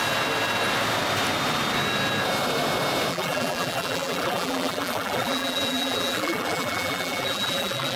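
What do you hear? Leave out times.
LGB garden-scale model trains running on the layout: a steady whir of small electric motors and gears with the rumble of wheels on the track, and a faint high whine that comes and goes.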